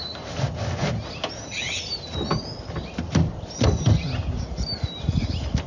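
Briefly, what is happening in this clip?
Scattered knocks and rustles of a padded tailgate pad and its straps being handled.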